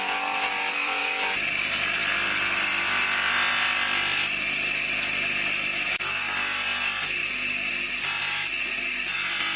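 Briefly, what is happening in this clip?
Electric motor spinning a cloth buffing wheel, running steadily while a polishing compound bar and a steel katana blade are pressed against the wheel. Its tone changes several times along the way.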